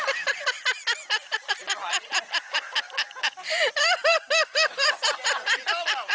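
A person laughing hard, a rapid unbroken run of high-pitched ha-ha pulses, about seven a second.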